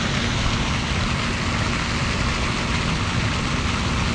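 Steady outdoor background noise, an even hiss with a faint low hum underneath and no distinct events.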